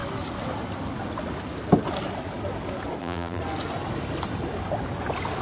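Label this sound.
kayak paddle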